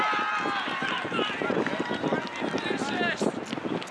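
Several voices shouting and calling out across a soccer game, opening with one long drawn-out shout.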